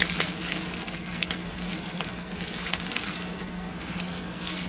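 Rustling and crackling of packing material being rummaged in a cardboard box: foam packing peanuts, plastic wrap and a mailer envelope being pulled and shifted, with scattered sharp clicks. A steady low hum runs underneath.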